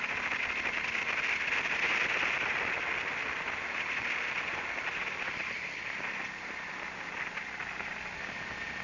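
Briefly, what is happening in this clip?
Go-kart on track recorded onboard: a continuous rushing noise with the kart's motor whining underneath, the whine rising and falling in pitch as the kart speeds up and slows through the corners.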